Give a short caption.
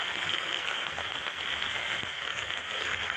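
Heavy rain falling, a dense steady patter.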